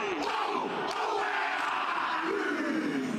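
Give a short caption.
Men shouting a Māori haka in unison, with long drawn-out falling calls, over the noise of a large stadium crowd.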